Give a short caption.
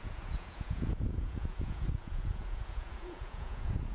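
Wind buffeting the microphone.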